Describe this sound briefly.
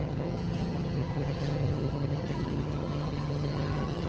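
Street traffic.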